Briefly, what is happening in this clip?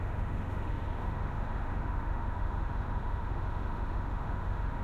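Diesel transit bus idling at a stop: a steady low engine rumble with a thin steady whine over it.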